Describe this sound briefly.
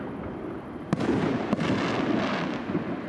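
Aerial firework shells bursting in rapid, overlapping succession, bang after bang almost without pause, easing briefly a few times before picking up again.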